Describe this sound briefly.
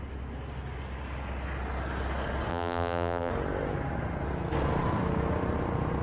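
Road traffic.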